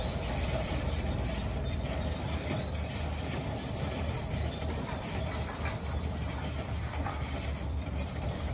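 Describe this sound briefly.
Diesel engine of heavy construction machinery running steadily, with a few brief knocks and clanks.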